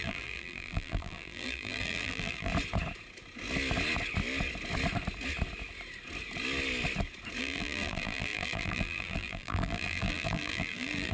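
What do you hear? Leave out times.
KTM 300 two-stroke dirt bike engine revving up and down continuously as it is ridden hard over rough woodland trail, with frequent knocks and clatter from the bike.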